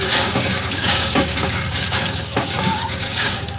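Water pouring from a hand pump's spout and splashing onto a wet puppy and the concrete platform beneath it: a steady hissing splash.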